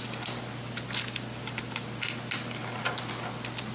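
Light, irregular metallic clicks and ticks of a small Torx screwdriver working a screw out of a folding knife's handle, the sharpest about half a second in.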